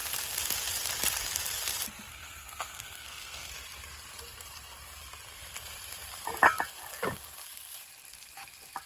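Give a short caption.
Burger patties sizzling loudly as they fry in a pan.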